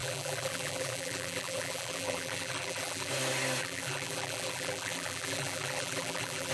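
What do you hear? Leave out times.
Oster countertop blender running steadily at a constant speed, mixing a liquid chocolate-milk base.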